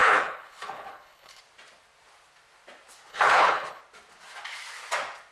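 Materials handled on a workshop bench: three short rasping noises, the loudest about three seconds in.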